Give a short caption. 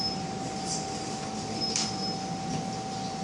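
MTR M-Train electric multiple unit slowing to a stop at a platform: a steady rumble with a constant whine and a couple of brief high brake squeals.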